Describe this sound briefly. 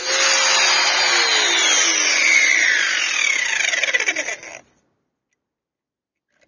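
Angle grinder fitted with a quick release nut running steadily at full speed.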